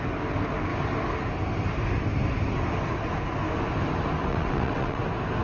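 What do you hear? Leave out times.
Airbus A220 airliner's geared turbofan engines at taxi power as it rolls toward the listener: a steady jet whine and rush over a low rumble.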